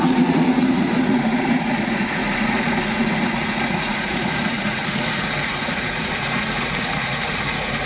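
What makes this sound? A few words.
water tap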